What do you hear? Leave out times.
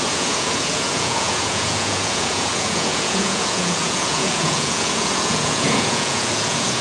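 Handheld hair dryer blowing a steady rush of air while hair is being blow-dried.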